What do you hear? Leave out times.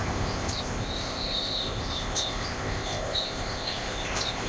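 A mixed flock of small songbirds calling in the undergrowth: many short, thin, high chirps and call notes, often overlapping, scattered through the whole stretch over a steady low background noise.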